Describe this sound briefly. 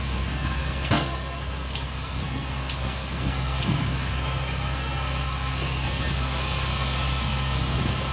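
Heavy earthmoving machine's engine running steadily.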